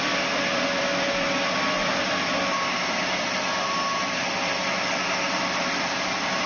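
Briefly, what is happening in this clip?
Large band saw running and ripping a squared timber, a steady whir of blade and wood with a faint whine that wavers in pitch.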